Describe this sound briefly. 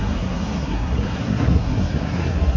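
Wind buffeting the microphone over the sea, with water lapping.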